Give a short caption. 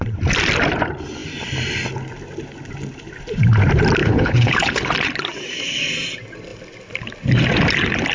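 A scuba diver breathing through a regulator underwater.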